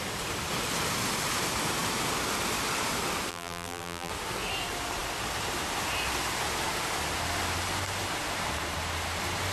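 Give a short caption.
Steady rushing of open sea waves with wind, swelling a little now and then.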